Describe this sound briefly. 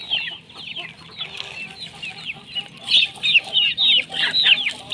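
A flock of native chickens calling: a dense, continuous chatter of short high peeps and chirps with clucking underneath.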